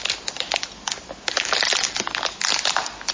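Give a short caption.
A clear plastic bag of cakes being handled and squeezed, crinkling.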